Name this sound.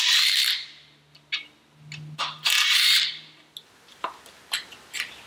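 power driver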